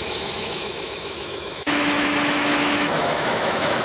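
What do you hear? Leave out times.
Industrial wide belt and edge sanding machines running.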